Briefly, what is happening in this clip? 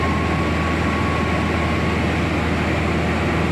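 Airplane engine noise heard inside the cabin in flight: a loud, steady drone with a deep hum underneath and a thin, slightly wavering whine on top.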